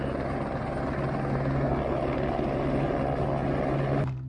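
Light helicopter hovering: steady rotor and engine noise with a constant low hum, cutting off suddenly about four seconds in.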